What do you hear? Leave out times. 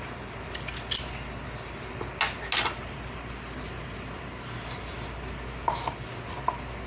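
Scattered tabletop handling noises over a steady low hum: a few sharp snips and clicks of scissors cutting yarn and being set down.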